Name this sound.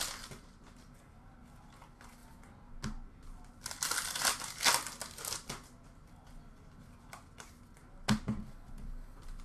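card pack wrapper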